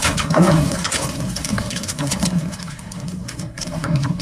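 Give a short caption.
Wire-mesh fish trap rattling and knocking against the side of a boat as it is hauled aboard and emptied, with fish slapping and flapping in the hull.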